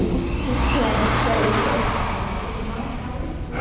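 Corded electric drill whirring up to speed, running for about a second, then winding down.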